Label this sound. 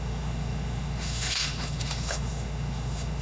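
paper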